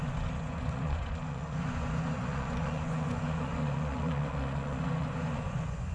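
Jet boat engine running steadily at speed, a constant low hum under a rush of wind and water. Near the end the engine note drops.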